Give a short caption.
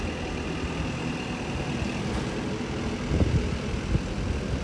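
Street traffic: cars and light trucks passing close by on a city road.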